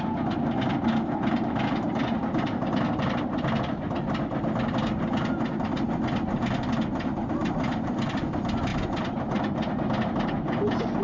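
Batman roller coaster train climbing the lift hill: a steady mechanical rumble with rapid, continuous clacking from the lift chain and anti-rollback mechanism.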